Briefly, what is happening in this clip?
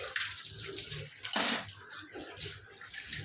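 Tap water running into a stainless steel sink and splashing over cups as they are rinsed under it, with a few brief, louder splashes now and then.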